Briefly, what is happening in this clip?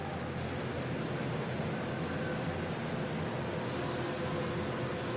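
Crowd noise echoing in an indoor futsal hall: a steady din of spectators with a low hum underneath, slowly building as a penalty is lined up.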